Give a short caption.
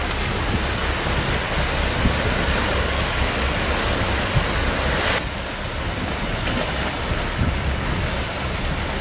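Wind buffeting the microphone with a low, flickering rumble, over a steady wash of sea waves.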